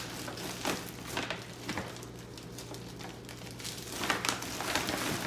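Plastic drawstring trash bag rustling and crinkling as it is lifted out of the bin and its drawstring handles are pulled tight and tied, with a sharp click just after the start.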